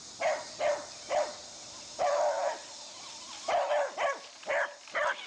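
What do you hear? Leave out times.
Beagle barking in bursts of short, quick barks, several runs of them.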